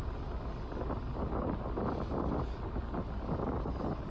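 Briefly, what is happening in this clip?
Steady low rumble inside a parked car's cabin, with rustling on the phone's microphone.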